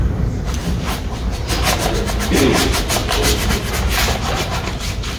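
Quick rubbing, scrubbing strokes of paint being worked onto a large canvas on an easel, a rapid run of about five short rasps a second that starts about half a second in.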